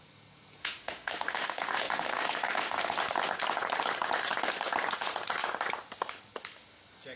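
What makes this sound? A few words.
applause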